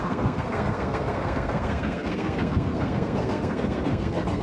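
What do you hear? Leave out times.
A double-headed pair of GWR Castle class 4-6-0 steam locomotives working hard up a steep gradient, heard from an open carriage window, with the carriage wheels running on the rails. The sound is loud and steady throughout.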